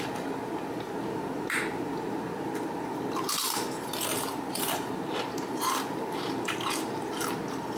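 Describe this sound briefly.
XXtra Flamin' Hot Doritos tortilla chips bitten and chewed close to the microphone.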